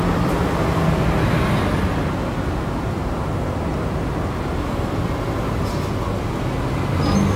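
Hiroden 5100-series low-floor tram (car 5108) running between stops, heard from inside the car: a steady rumble of wheels on rail with a low motor hum. A few thin, high steady tones join near the end.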